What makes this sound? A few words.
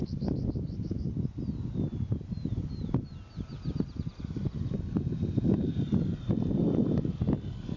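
RC airplane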